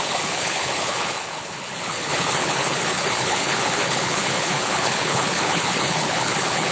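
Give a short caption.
Steady rush of water noise.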